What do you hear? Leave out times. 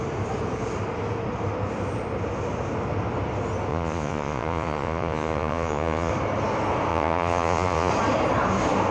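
Cabin noise of an MTR M-Train running on the Tsuen Wan Line: a steady rumble of wheels on track and traction motors.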